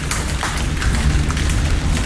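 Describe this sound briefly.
Steady rain falling.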